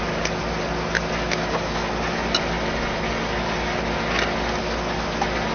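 A few light, scattered clicks and taps as a small RF amplifier circuit board with an SMA connector is handled and clamped into a PCB vise, over a steady low hum.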